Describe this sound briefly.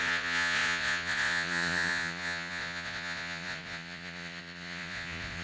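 F450 quadcopter's brushless motors and propellers in flight, heard from its onboard camera: a loud buzzing whine whose pitch rises and falls as the throttle changes, over a steady rushing hiss of prop wash and air.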